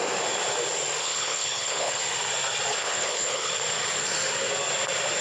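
Steady hissing outdoor background noise with a constant high-pitched whine above it, and one faint click about four and a half seconds in.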